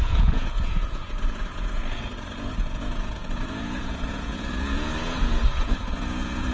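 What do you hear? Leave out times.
Dirt bike engine revving up and down repeatedly while being ridden, its pitch rising and falling again and again with the throttle.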